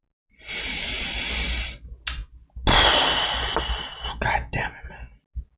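A man exhaling in two long, heavy sighs of frustration, then a few short clicks of a computer mouse as a chess move is played.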